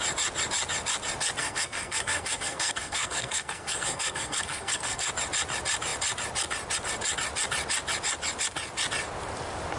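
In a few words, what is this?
knife scraping wood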